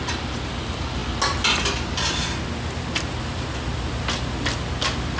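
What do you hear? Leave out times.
Stainless steel pan clinking and scraping as spaghetti is tossed and swirled in it over a gas burner, with scattered sharp metallic clinks over a steady low hum.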